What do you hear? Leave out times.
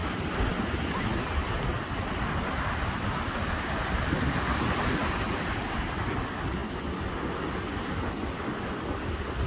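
Wind rushing over a phone's microphone on a beach, with the wash of surf, as a steady noise that swells louder now and then.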